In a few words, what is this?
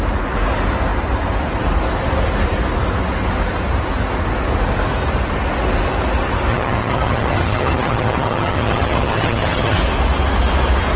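road traffic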